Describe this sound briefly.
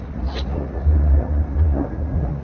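Red liner tape being peeled off the 3M adhesive of a carbon-fibre headlight cover: a few faint clicks.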